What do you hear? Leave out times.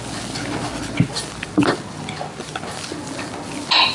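Silicone spatula folding pumpkin chiffon batter into meringue in a glass bowl: scattered soft taps and clicks against the glass, with wet squishes of the batter.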